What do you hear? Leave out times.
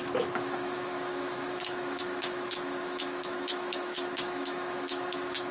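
Metal alligator clips on a DC boost converter's output tapped together again and again, shorting the output to test its short-circuit protection.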